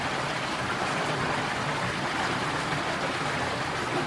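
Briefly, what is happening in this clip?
Steady rush of flowing water, an even hiss-like noise with no breaks and no animal calls.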